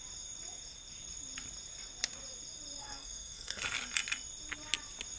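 Crickets chirping steadily in the background, with a few light clicks and taps about one and a half, three and a half and four and a half seconds in as peanuts are handled.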